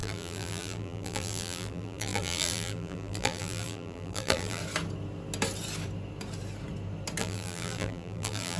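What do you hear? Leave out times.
Metal spatulas scraping and chopping on the steel cold plate of a rolled-ice-cream station, working freezing Pepsi into ice cream.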